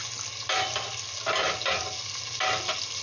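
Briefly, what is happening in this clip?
Sliced onions sizzling steadily in hot oil in a metal pot as they fry towards brown.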